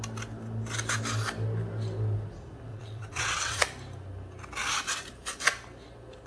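Sharp vegetable peeler scraping along the flesh of a half coconut in several short strokes, shaving off thin coconut ribbons.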